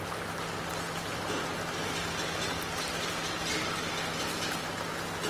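Steady rain falling and pattering on surfaces, with a few separate drops ticking now and then.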